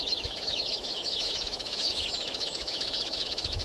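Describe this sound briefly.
Small birds chirping in a dense, continuous chatter of high, rapid calls.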